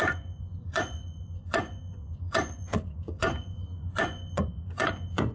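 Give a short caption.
Claw hammer striking a steel freeze plug in the cast-iron block of a Jeep 4.0 inline-six.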